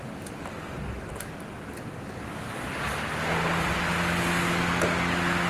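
A 45 W oscillating desk fan running after its speed knob is turned. Its motor hum and the rush of air get louder from about two and a half seconds in as the blades pick up speed, with a single click near the end.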